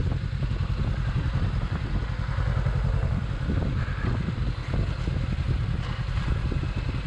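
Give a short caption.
Honda CB500X's 471 cc parallel-twin engine running steadily as the bike rides a rough dirt trail.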